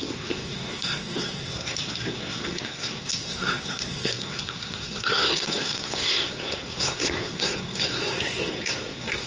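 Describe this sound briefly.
Close mouth sounds of chewing and biting roast chicken, with the bird being pulled apart by hand: a scattered run of small clicks and smacks.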